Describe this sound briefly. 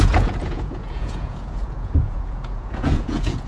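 Several sharp knocks and thuds from work inside a gutted fibreglass boat.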